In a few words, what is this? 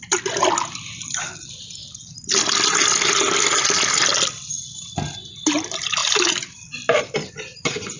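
pouring water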